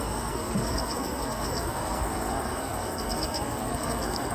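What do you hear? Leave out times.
Crickets and other night insects singing.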